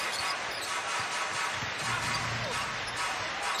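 Steady arena crowd noise in a large hall, with a basketball being dribbled on the court.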